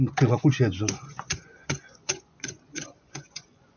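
Small hand hoe chopping into garden soil to clear weeds: a run of about eight short, sharp strikes, two or three a second, after a brief bit of talk.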